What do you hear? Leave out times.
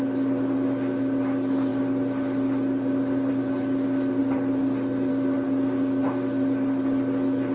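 Washing machine on its spin cycle: a steady motor hum with a constant mid-pitched tone and a few faint ticks.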